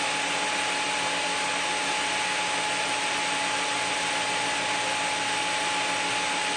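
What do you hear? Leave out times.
Steady whirring hum with a constant whine, from the TIG welding machine's cooling fan running during the weld.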